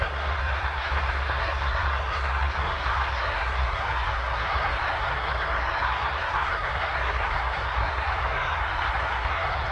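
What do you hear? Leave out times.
Soviet-built 2M62U diesel locomotive hauling a freight train of hopper wagons, its two-stroke diesel engine running with a strong low drone over the rolling noise of the train.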